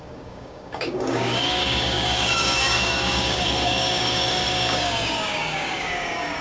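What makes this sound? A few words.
table saw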